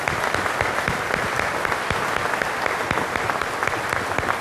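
Audience applauding, a dense patter of many hands with a few claps standing out sharply about four times a second.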